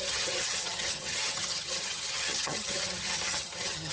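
A bowl of small charms being shaken and stirred: a loud, continuous jingling rattle that swells and eases about once a second.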